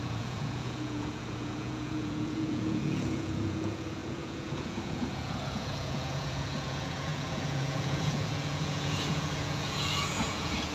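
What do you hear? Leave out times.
Car engine running at low road speed, heard from inside the cabin, with a steady hum and road noise.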